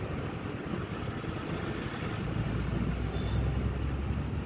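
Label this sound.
vehicle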